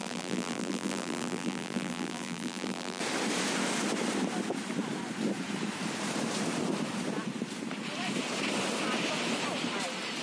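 Small waves washing onto a sandy beach, mixed with wind buffeting the microphone in a steady rushing noise.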